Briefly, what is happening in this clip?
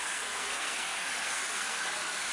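Steady rushing noise of a roadside crowd and a bunch of racing bicycles passing close by.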